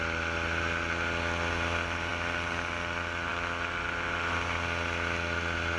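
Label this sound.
paramotor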